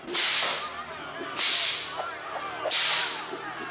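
Whip lashes in a stage performance's soundtrack: three sharp strokes about one and a third seconds apart, each fading over about half a second, over a low steady tone.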